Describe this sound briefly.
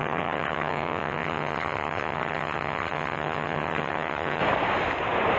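Sea surf washing steadily against a rocky shore, with wind on the microphone.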